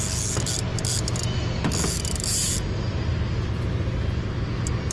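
Boat motor running at a steady speed, a constant low drone, with short bursts of hiss over it.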